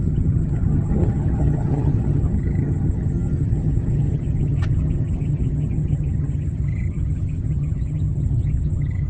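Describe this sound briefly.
A gill net being hauled in by hand from shallow water.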